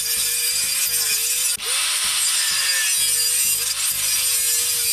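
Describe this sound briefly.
Corded DeWalt angle grinder with a cut-off wheel cutting through steel EMT conduit. Its motor whine dips in pitch each time the wheel bites into the tube and recovers as it eases off, over a loud hiss of grinding.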